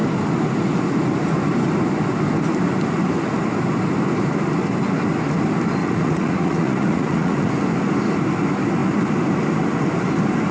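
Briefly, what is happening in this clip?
Steady noise of a jet airliner heard from inside the passenger cabin, the engines and the airflow over the fuselage during the descent on approach to landing.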